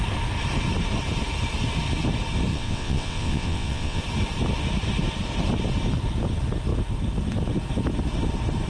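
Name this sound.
bicycle ride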